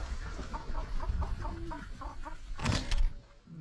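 Sharp-tailed grouse clucking: a quick run of short calls, about three or four a second. A sharp knock about three seconds in is the loudest sound.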